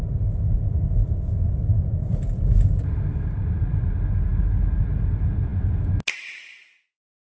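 Car driving along a road, heard from inside the cabin: a steady low engine and road rumble. About six seconds in it stops abruptly with a sharp click and a brief hiss.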